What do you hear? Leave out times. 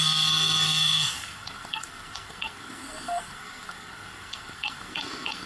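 Siemens SF65 flip phone vibrating against a desk.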